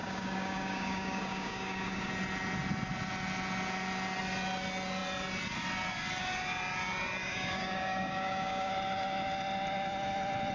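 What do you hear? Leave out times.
A 1:4 scale model Bell 47G helicopter flying past, its Zenoah 26 two-stroke petrol engine and rotor making a steady drone.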